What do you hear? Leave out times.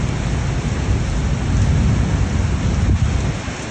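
A heavy thunderstorm downpour of rain and hail pelting hard, with strong wind gusting and rumbling on the microphone.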